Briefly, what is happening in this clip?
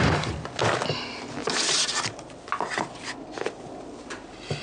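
Scattered light knocks and rustling as things are handled in a small room.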